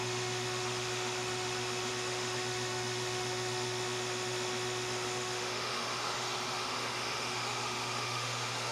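Ridgid router on a Maslow CNC sled running steadily at speed, a loud even whine and hiss, shifting slightly in tone around the middle as the machine runs its test pattern.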